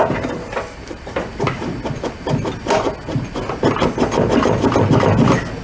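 Crankcase cover of a Kohler Command engine being worked loose by hand, scraping and grinding against the block and its gasket with many small clicks. There is a sharp knock about two and a half seconds in, and the scraping grows busier after that.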